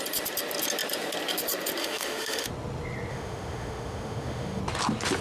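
Quick, irregular metallic clicking of a socket wrench undoing the two bolts that hold the copper power terminals on a 2013 Nissan Leaf's electric drive unit. After a short pause, a second burst of clicks and knocks comes near the end.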